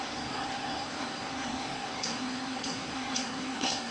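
Small relay clicking over and over, about two clicks a second, starting about two seconds in, over a faint steady hum. The VOX circuit's microphone is picking up the relay's own clicks and retriggering it, so it keeps switching by itself.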